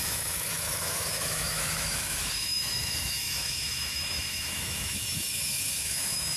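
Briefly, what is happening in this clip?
Home-built electric radio-controlled coaxial helicopter with 1.1 m counter-rotating rotors in flight.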